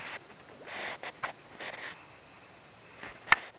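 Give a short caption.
Short bursts of water splashing as a hooked ladyfish thrashes at the surface.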